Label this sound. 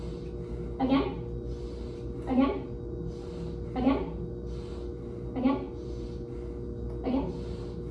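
voice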